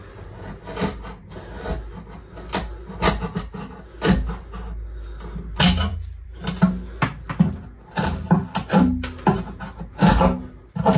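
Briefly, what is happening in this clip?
A wood chisel, pushed by hand, paring the front lip off a wooden shelf board: irregular short scraping strokes with sharp clicks as the wood splits away.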